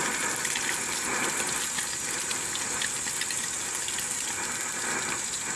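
MSR liquid-fuel camp stove running loudly, with hot oil sizzling and crackling in a small frying pan of fish held over it. The stove is slowly running low on fuel.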